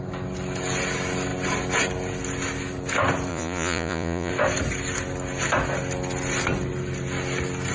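Metal pizza peel scraping across the cordierite stone floor of a wood-fired oven, in about five short strokes as the pizza is worked onto the peel and turned.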